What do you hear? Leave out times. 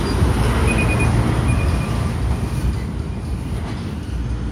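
Road traffic.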